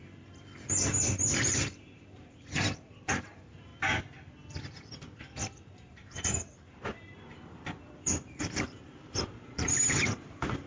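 Blue-crowned hanging parrots giving short, high-pitched calls at irregular intervals, with a quick run of three about a second in and the loudest call near the end.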